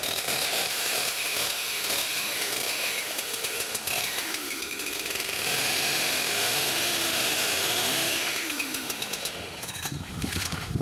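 Two-stroke chainsaw cutting into lake ice, the engine revving up and down under load, then easing off about eight and a half seconds in.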